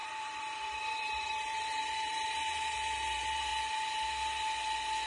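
A chorus of insects droning in the trees: one steady high whine that holds an even pitch, with a shriller layer above it.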